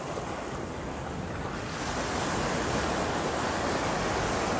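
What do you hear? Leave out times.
Small waves breaking and washing up a sandy beach, swelling and ebbing in several surges, with wind buffeting the microphone.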